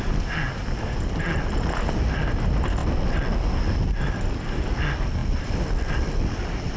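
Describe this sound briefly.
Mountain bike being ridden along a dirt trail, recorded on a bike-mounted or rider-mounted action camera: steady wind rumble on the microphone and trail noise from the bike.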